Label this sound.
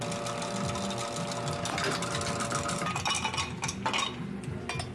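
frother, ice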